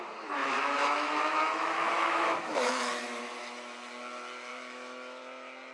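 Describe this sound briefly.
Rally car engine running at high revs under full throttle.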